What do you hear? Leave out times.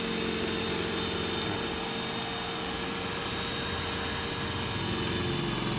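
iRobot Roomba e5 robot vacuum running as it drives itself back onto its charging dock, a steady whir with a hum.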